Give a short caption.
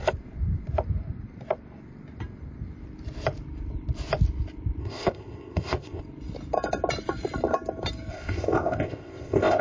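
A kitchen knife cutting raw potatoes on a wooden cutting board: irregular sharp knocks of the blade on the board.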